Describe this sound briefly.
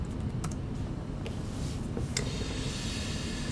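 Typing on a computer keyboard: irregular runs of key clicks.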